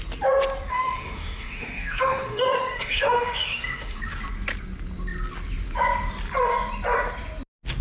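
A dog yipping: short high-pitched yelps in three clusters, about eight in all, some falling in pitch.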